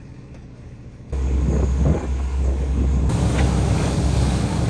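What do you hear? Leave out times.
Fishing boat running underway.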